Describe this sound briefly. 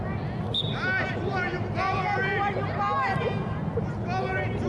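Children's voices shouting and calling out across a soccer field, over a steady low background hum.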